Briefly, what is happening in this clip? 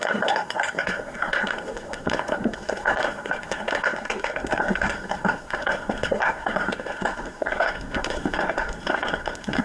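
Dense, continuous underwater crackling of many small sharp clicks, typical of snapping shrimp heard through an underwater camera.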